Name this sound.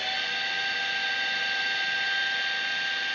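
CNC spindle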